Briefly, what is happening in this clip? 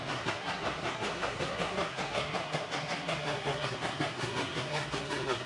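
Reading & Northern steam locomotive working hard as it pulls out, its exhaust chuffing in a rapid, even rhythm over a steady steam hiss.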